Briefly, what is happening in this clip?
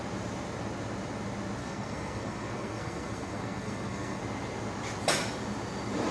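Steady mechanical hum with a constant hiss from a natural-gas decompression station in operation.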